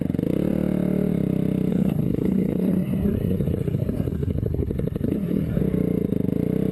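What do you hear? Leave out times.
Honda CRF250R dirt bike's single-cylinder four-stroke engine running loud and close, its revs rising and falling as it rides.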